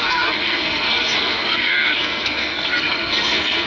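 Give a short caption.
Airliner cabin noise on the approach to landing: the steady drone of the jet engines and the airflow heard from a window seat.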